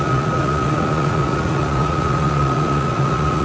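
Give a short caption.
Machine-shop machinery running.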